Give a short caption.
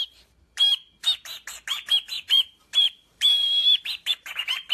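Cockatiel chirping and whistling: a fast string of short, high chirps with a few longer held whistles mixed in.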